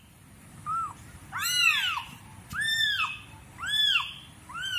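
Young kittens mewing: a string of short, high mews, each rising and falling in pitch, about one a second. Two overlap near the middle.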